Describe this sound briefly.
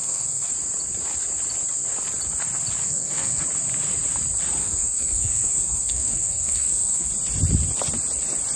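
A steady, high-pitched insect chorus.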